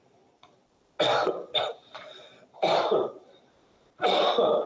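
A man coughing four times in short bursts spread over about three seconds.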